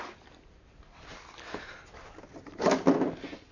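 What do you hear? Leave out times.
Handling noises as the Traxxas X-Maxx RC monster truck is picked up and moved on the workbench.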